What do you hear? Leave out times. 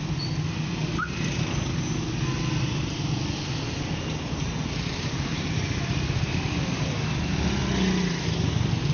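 Street traffic.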